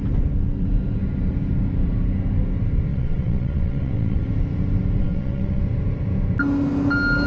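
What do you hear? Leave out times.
Diesel engine of heavy earthmoving equipment running steadily under work.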